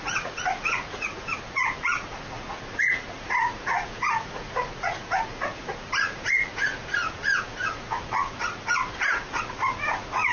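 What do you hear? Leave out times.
Very young puppies squeaking and whimpering: a steady string of short, high-pitched squeaks, some sliding up or down in pitch, with faint sharp clicks among them.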